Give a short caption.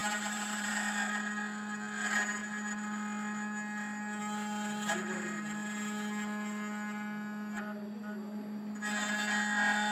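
N-Gravetek Y4S desktop CNC engraving machine running, its spindle and end mill cutting a three-dimensional bust: a steady hum under a high whine with a cutting hiss.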